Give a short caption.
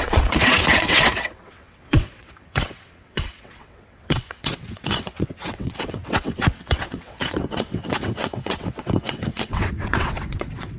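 Wood being cut with a hand saw in quick strokes.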